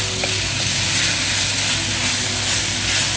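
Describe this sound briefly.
Rib pieces coated in red chili paste sizzling in a wok as a metal spatula stirs and scrapes them around the pan. A few sharp clinks of the spatula against the wok stand out from the steady sizzle.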